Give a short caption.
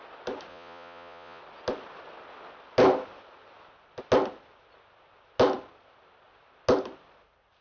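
Wooden planks striking wood.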